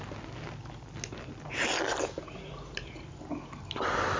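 Close-up eating sounds from people eating soft millet dhido and chicken curry with their fingers: chewing and wet mouth clicks, with a louder slurp about two seconds in.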